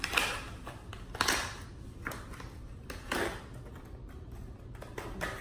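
Bicycle disc brake pads and their packet being handled in gloved hands: a handful of separate small metallic clicks and rattles, about a second apart.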